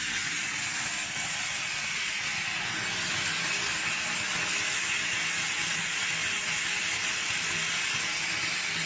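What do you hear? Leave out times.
Wesort 6SXZ-68 optical colour sorter starting up and running on soybeans.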